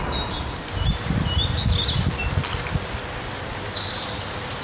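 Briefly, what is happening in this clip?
Small birds chirping and twittering in short phrases over a quiet outdoor background.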